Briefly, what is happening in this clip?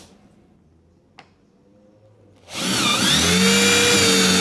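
Electric power tools in a series of short runs, each spinning up and winding down in pitch.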